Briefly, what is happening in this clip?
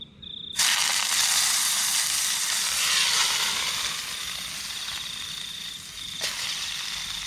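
A cricket chirping in a steady, pulsing trill, with a few sharp clicks and knocks.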